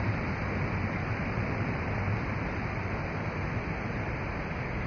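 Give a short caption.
Rushing river water, a steady loud hiss of flowing water.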